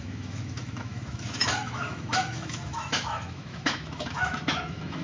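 Hand tools knocking and clinking on the water-meter pipe fittings: about six sharp strikes, roughly a second apart, over a steady low hum.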